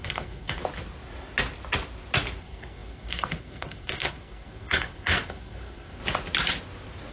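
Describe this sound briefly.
Irregular sharp taps of a small stamping tool pressed down onto a card on a paper-covered tabletop while stamping paint circles, some taps coming in quick pairs.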